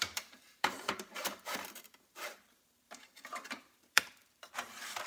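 Objects being handled on a kitchen counter: irregular rustling and clattering, with a sharp knock about a second in and another about four seconds in.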